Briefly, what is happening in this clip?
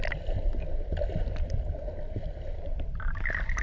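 Water sloshing and splashing around a waterproof camera at a swimmer's hand as it is dipped under and lifted out, with a low muffled rumble throughout and a few loud splashes. While the camera is submerged, a steady whine is heard through the water.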